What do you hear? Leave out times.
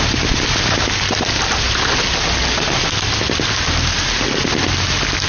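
Steady rain: a constant hiss with many single drops heard as distinct clicks, a few of them louder than the rest.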